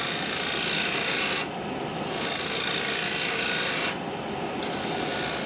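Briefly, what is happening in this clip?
Turning tool cutting a spinning wood blank on a lathe: a steady hiss of shavings coming off, broken by four short pauses where the tool eases off the wood.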